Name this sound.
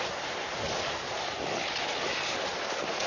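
skis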